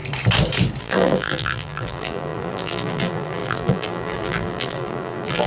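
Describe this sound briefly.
Hands handling and cutting apart a firework shell on a tabletop: scattered clicks, knocks and rustles of the paper casing and tools.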